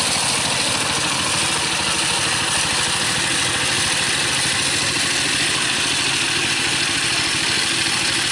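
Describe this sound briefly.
Single-cylinder diesel engine of a two-wheel walking tractor (power tiller) running steadily under load, driving a rotary tiller through wet paddy mud.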